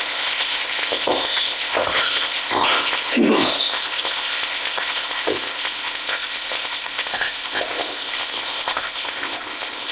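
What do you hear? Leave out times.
Marinated chicken pieces shallow-frying in hot oil in a metal pan: a steady sizzle, broken now and then by sharp scrapes and clacks of a slotted metal spatula turning the pieces.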